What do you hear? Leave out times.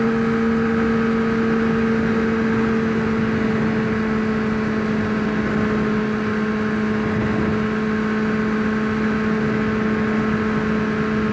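2003 Honda CBR600RR's inline-four engine holding a steady hum at constant cruising speed, with wind rushing over the helmet camera's microphone.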